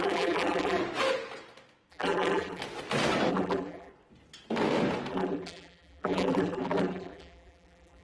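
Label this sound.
fibreglass scraping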